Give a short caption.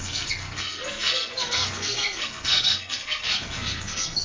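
A flock of zebra finches in an aviary giving many short high chirping calls, with wings flapping as birds fly about.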